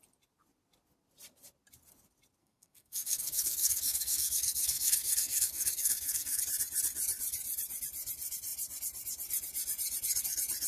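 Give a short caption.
A Kai Shun chef's knife blade scraping back and forth on a water-soaked Kai combination whetstone: a continuous gritty, hissing rub.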